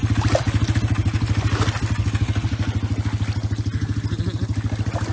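ATV engine idling steadily with an even, fast pulse.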